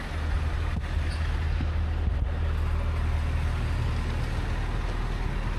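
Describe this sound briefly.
Steady low rumble of motor-vehicle noise.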